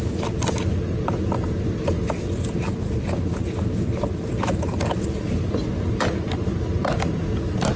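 Screwdriver backing out the air-filter cover screw on a Stihl 038 chainsaw: scattered small metal clicks and ticks, with a few sharper clicks near the end. A steady low hum sits under it throughout.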